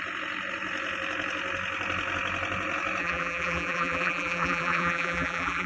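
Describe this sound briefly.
Belarus tractor's diesel engine running steadily as it pulls a laser land leveller through loose dry soil, growing steadily louder as it approaches.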